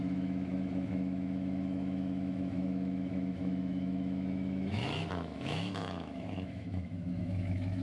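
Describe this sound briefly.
A 1979 Chrysler Cordoba's V8 running through its new exhaust.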